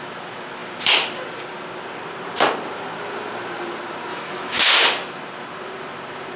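Three sharp hand slaps as the silat hand form juru 1 is performed, about a second and a half apart; the third is the loudest.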